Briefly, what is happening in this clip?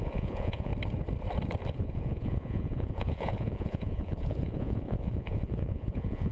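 Wind buffeting the microphone of a camera mounted on a fat-tire mountain bike riding fast down a dirt trail. A steady low rumble runs throughout, with small knocks and rattles from the bike going over the ground.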